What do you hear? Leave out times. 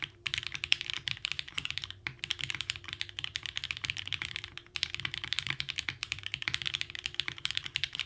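Fast, continuous typing on a TGR 910 ME custom mechanical keyboard fitted with Gateron Box Ink Black V2 linear switches on a top-mounted polypropylene plate with no dampening, under GMK Pacific keycaps.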